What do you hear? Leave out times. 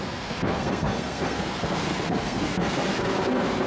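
Fireworks display at full barrage: aerial shells bursting one after another in a continuous run of booms, bangs and crackles.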